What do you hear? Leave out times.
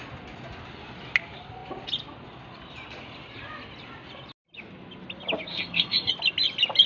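Chickens clucking, with fast runs of short high calls.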